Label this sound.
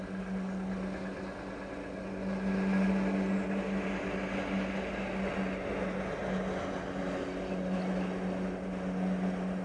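engine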